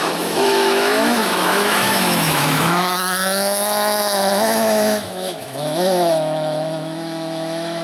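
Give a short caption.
Rally cars on a gravel stage, one after another: engines revving hard and dropping back with each gear change and lift-off, with tyres scrabbling on loose gravel. Two abrupt cuts switch between cars.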